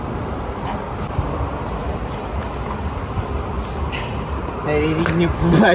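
Outdoor night ambience: a steady high-pitched trill over a low, even background hum. A man starts talking near the end.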